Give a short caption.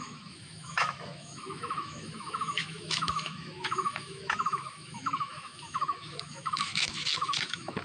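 Elephant-ear yam stalk being sliced against an upright floor-mounted blade.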